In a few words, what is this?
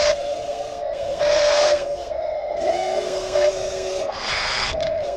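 RC toy loader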